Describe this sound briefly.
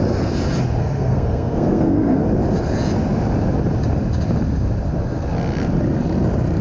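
Racing engine running hard, its pitch rising and falling repeatedly as it is revved up and let off.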